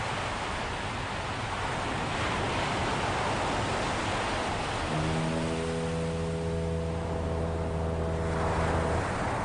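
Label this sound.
foghorn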